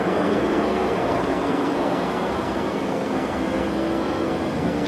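Steady outdoor street noise: a low rumble like traffic or a running vehicle, picked up by a camcorder microphone.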